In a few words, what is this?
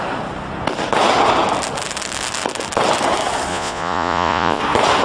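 fireworks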